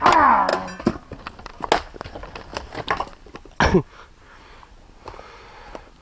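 Several sharp knocks, loudest about one and a half and three and a half seconds in, with a brief scraping sound near the start.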